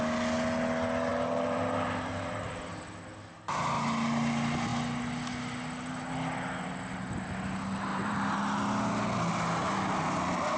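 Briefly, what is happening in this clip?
Several sports cars' engines revving and passing one after another on a race circuit, the pitch rising and falling as they accelerate and lift through corners.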